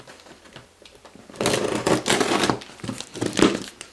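Packing tape on a cardboard box being slit open with a blade: a stretch of tearing and crinkling tape and card, then a single sharp knock near the end.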